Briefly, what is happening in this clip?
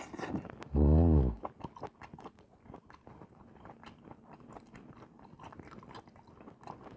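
Close-miked mouth sounds of a man chewing king crab meat: soft wet smacks and small irregular clicks, slow and unhurried.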